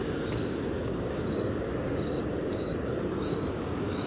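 An insect chirping in short, high, regular pulses, a little more than one a second, over a steady rushing noise.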